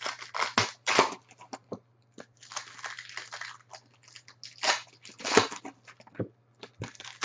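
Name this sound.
card pack wrapper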